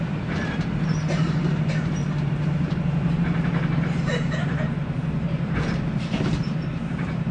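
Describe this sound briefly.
Interior sound of a Volvo B7L bus's Volvo D7C six-cylinder diesel engine.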